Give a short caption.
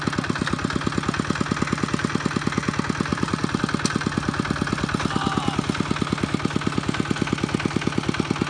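Kubota walk-behind tractor's single-cylinder diesel engine idling with a steady, fast thumping beat.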